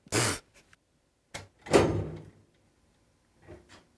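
Snap-on toolbox's key lock and drawers being worked: a short rasp about a third of a second in, then a click and a loud metal clunk that rings briefly, about two seconds in. The lock is working properly and sounds good.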